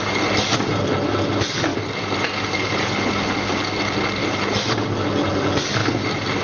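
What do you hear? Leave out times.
Automatic linear capping machine for spray-pump bottles running: a steady motor and conveyor hum.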